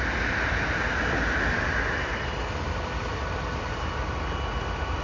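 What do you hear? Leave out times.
Diesel engine of a Doosan wheeled hi-rail excavator running steadily with a low rumble while the machine works on the track.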